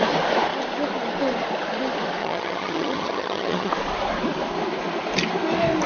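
Shallow creek water running steadily over rock. A single short sharp tap comes about five seconds in.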